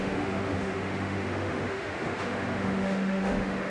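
A steady low hum with a faint, even hiss behind it, with no distinct events.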